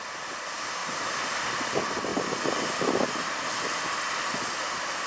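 Steady hiss of escaping steam from a Kitson & Co 0-6-0T steam locomotive in steam, with a few light knocks about two to three seconds in.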